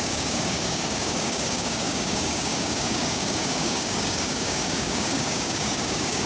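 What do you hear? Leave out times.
Mountain stream rushing over rocks and down small cascades: a steady, even rush of water.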